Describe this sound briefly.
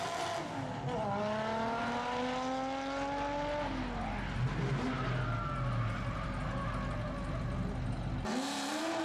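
Drift car engines revving hard, the pitch climbing through the gears, dropping and climbing again over and over, with tyres squealing and skidding through the slides.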